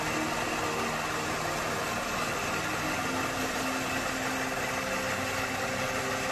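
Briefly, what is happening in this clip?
A machine's engine running steadily over a constant noisy hiss.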